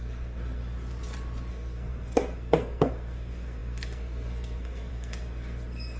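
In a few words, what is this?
trading cards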